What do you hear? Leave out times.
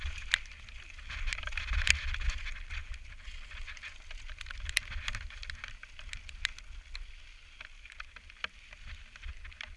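Mountain bike ridden fast down a wet dirt-and-stone singletrack: tyres hissing and crunching over the trail, frequent sharp knocks and rattles as the bike hits stones and roots, and a steady low rumble of wind buffeting the microphone.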